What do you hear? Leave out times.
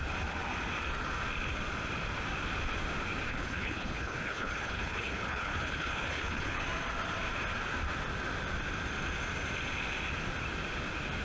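Road-riding noise on a moving bicycle: wind buffeting the camera's microphone over the hum of tyres on tarmac, steady with small gusts.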